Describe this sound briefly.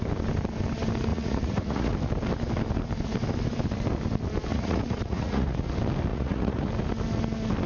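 3DR Solo quadcopter's electric motors and propellers running in flight: a steady buzzing hum whose pitch shifts slightly, mixed with wind rushing over the microphone.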